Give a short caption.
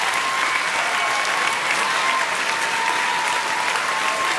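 A large audience applauding steadily, with a few drawn-out cheers held over the clapping.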